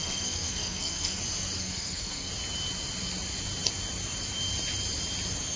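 Steady chorus of forest insects, several high-pitched tones held without a break. A few faint clicks of a spoon against a metal pot fall in it.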